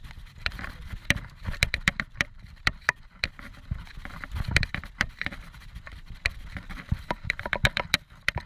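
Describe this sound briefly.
Scott Genius 740 full-suspension mountain bike ridden fast down a rough dirt trail: a constant clatter of sharp rattles and knocks from the bike and its handlebar mount over the bumps, over a steady low rumble of tyres on dirt.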